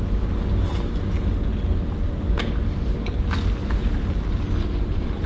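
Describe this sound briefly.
Steady low hum and rumble of indoor background noise, with a few faint clicks.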